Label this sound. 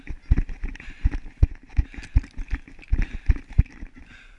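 geese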